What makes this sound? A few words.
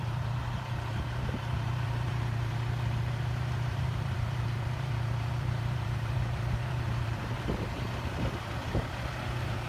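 truck engine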